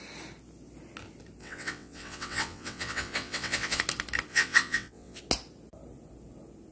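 A paintbrush swirled and tapped against the inside of a small plastic cup of rinse water, making a fast run of light clicks, about eight to ten a second, with one louder click near the end.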